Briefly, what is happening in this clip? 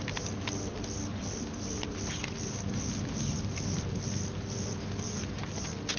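Insects chirping in the grass.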